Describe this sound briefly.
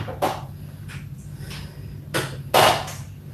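A man breathing hard after a fast exercise set: a handful of short, sharp breaths.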